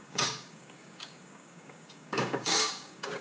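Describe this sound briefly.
Clicks and knocks of a monitor being fitted onto an aluminium monitor-arm VESA bracket.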